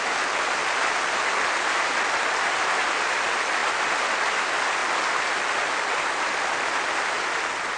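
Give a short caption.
Large crowd applauding in a standing ovation.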